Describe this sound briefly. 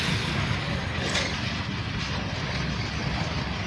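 Covered wagons of a long freight train rolling past at steady speed: a continuous low rumble.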